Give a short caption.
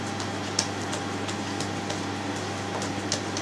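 A steady low hum, with a few faint soft taps as hands press and pat a round of yeast dough flat on a floured board.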